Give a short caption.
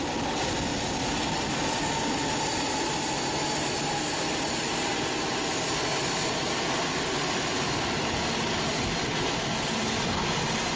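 Boeing 767-300F freighter's twin turbofan engines running at taxi power before takeoff: a steady jet rumble and hiss with a faint high whine.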